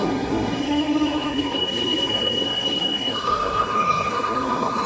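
Tram wheels squealing on a curved track: a steady high squeal that switches to a lower-pitched squeal about three and a half seconds in, over a truck's engine running close by.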